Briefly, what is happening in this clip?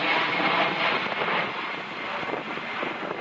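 Twin-engine jet airliner on its landing approach.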